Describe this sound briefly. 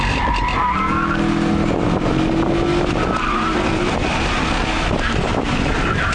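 A 2000 Nissan Maxima's tyres squealing through autocross corners, heard from inside the cabin, over its V6 engine working hard.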